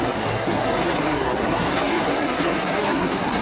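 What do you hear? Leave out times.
ER2T electric multiple unit passing by on the tracks, its wheels clattering over the rail joints with a steady run of knocks.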